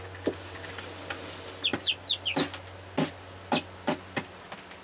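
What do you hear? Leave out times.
Young hens pecking feed off the lids of upturned plastic buckets: a fast, irregular tapping of beaks on plastic, like drumming, with soft clucks now and then.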